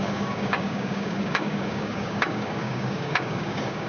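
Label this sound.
street ambience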